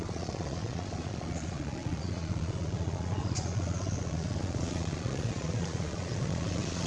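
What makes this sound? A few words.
vehicle engine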